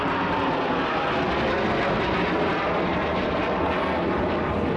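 Blue Angels F/A-18 Hornet jets flying overhead in a four-ship diamond formation: loud, continuous jet engine noise with a whine that slowly falls in pitch as they pass.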